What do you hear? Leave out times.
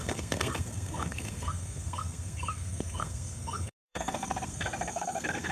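White-breasted waterhens calling.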